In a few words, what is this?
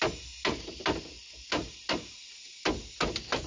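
knocking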